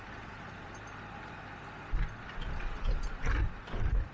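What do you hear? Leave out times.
Ford Ranger pickup jolting along a rough, rocky dirt track.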